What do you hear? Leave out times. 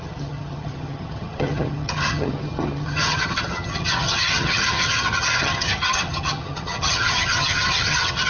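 A whisk scraping quickly against a ceramic-coated pan as starch is whisked into water. It comes in spells.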